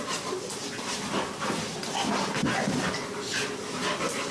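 Two dogs play-wrestling, making dog vocal sounds and scuffling against each other, with one sharp knock about two and a half seconds in.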